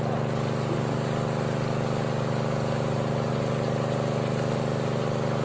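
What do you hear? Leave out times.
Small engine-driven water pump running steadily at one speed, pushing water through a hose down the drill pipe of a hand-turned well bore. A few faint clicks sound over it.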